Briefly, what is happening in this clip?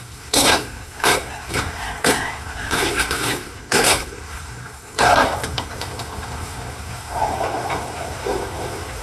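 Metal ladle scraping and clinking against an aluminium wok while a mushroom and tofu stir fry in sauce is stirred, over a light sizzle.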